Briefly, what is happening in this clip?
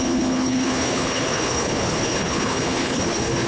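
Electric pressure washer running steadily, its motor humming with a thin high whine over a strong hiss of the jet spraying onto the car.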